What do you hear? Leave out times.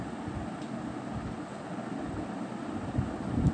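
Pen writing on paper: irregular soft taps and rubs as the pen moves and the hand shifts on the sheet, over a steady background hiss.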